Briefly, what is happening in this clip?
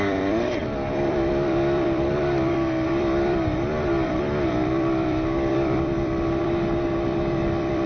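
Dirt bike engine running while the bike is ridden along a trail, its pitch rising and falling with the throttle.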